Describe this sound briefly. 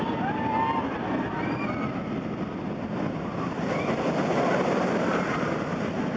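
Wicked Twister impulse roller coaster train running on its track.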